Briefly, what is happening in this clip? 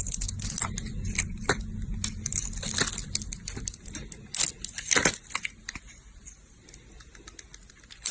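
Knife carving bars of soap: a run of crisp scraping crackles and snaps as the blade cuts in and slices and chunks break away.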